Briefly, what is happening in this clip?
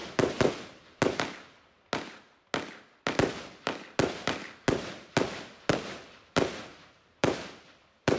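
A 25 mm firework cake (81-shot battery) being fired.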